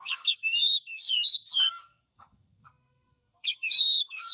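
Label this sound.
magpie-robin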